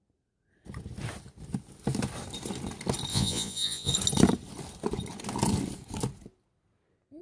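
Green putty slime squelching and crackling as it is squeezed and stretched close to the microphone: a dense run of squishes and clicks that starts about a second in and stops abruptly over a second before the end.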